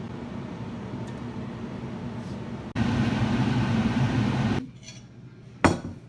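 A steady mechanical hum, like a kitchen fan or appliance, steps abruptly louder about halfway through and then drops away. Near the end comes one sharp clink of glass.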